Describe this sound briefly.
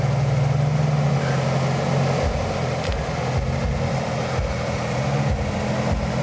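Lifted Toyota 4Runner's engine running at low revs as it crawls over boulders, its note rising and falling a little with the throttle. Short low thumps come and go through most of it.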